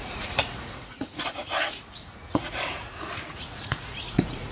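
Kitchen knife knocking on a wooden cutting board as raw meat is cut into chunks: four sharp, unevenly spaced knocks.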